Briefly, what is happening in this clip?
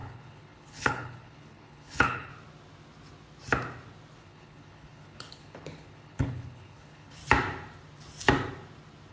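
Large kitchen knife slicing a peeled raw potato into thick slices on a round wooden chopping block.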